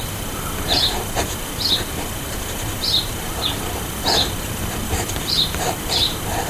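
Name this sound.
pen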